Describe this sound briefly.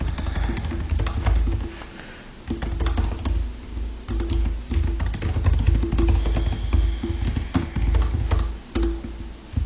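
Typing on a computer keyboard: irregular runs of keystrokes with short pauses between them.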